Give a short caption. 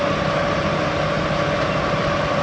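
Engine running steadily with a constant whine over a low hum.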